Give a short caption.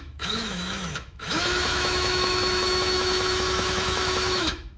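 DEWALT 20V Max cordless grease gun's motor running in spurts to prime its hose with grease on its first run. The whine drops in pitch and climbs back several times.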